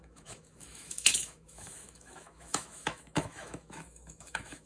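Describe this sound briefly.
Cardboard shipping box being handled and opened: scattered sharp knocks and taps of the box, with scissors cutting and tearing through the packing tape and cardboard rustling.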